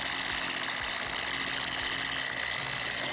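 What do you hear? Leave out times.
Dual-action (DA) sander running steadily with a high whine as it scuffs the painted gas tank of a Suzuki Hayabusa with 320-grit paper, dulling the paint so primer will stick. It starts suddenly at the outset.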